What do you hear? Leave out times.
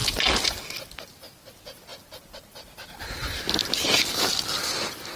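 Hunting dog panting hard and fast, a long run of quick, even breaths.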